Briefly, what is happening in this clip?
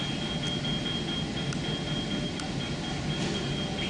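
Indoor room tone: a steady low background hum.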